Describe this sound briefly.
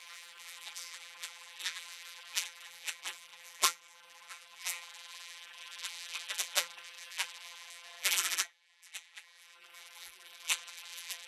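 Metal hand tools and truck rear-end parts clinking and clattering irregularly during repair work, over a steady hiss.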